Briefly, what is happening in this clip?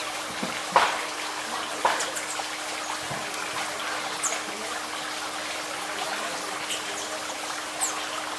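Steady rushing of a forest stream, with thin, high, short bird chirps now and then and a faint steady hum.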